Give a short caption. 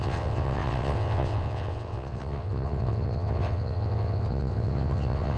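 Komatsu GD655 motor grader's diesel engine running steadily under load while grading a gravel road.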